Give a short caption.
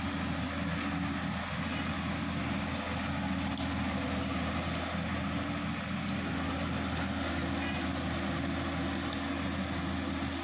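Sonalika DI-50 RX tractor's diesel engine running steadily under load while it pulls a rotary tiller.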